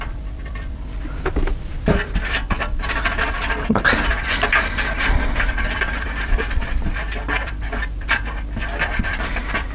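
Silicone pastry brush rubbing across a metal baking tray, spreading oil over it in repeated strokes, with a couple of sharp knocks near the start.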